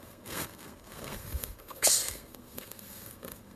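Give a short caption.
Light taps and rustles of handling noise close to the microphone.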